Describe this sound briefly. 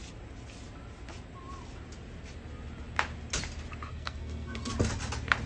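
A few sharp clicks and taps.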